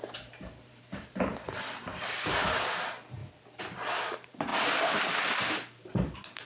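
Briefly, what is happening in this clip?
Fingers slowly pressing into a mound of thick white slime on a wooden table, making squishy sounds in two longer stretches.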